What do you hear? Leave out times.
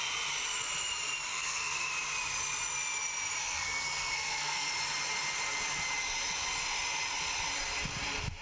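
Carrier aircraft turbine engines running at high power on the flight deck.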